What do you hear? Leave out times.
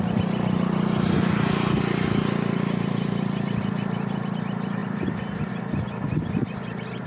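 Juvenile tricoloured munias giving high, thin begging calls in a continuous rapid chatter.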